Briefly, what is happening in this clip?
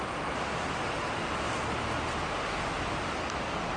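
Steady urban traffic noise, an even roar of road traffic.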